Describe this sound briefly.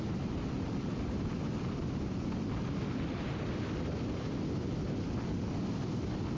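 Motorcycle on the move: engine running under a loud, steady rumble of wind on the microphone.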